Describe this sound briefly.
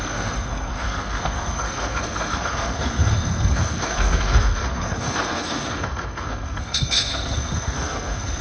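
Manual galvanised steel roller shutter being raised by hand: its slats rattle steadily as the curtain winds up.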